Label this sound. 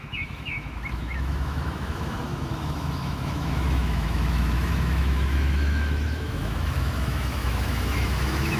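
vehicle engine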